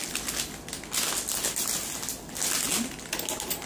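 Plastic wrapper of a Samyang instant-noodle packet crinkling as it is handled, in short irregular rustles.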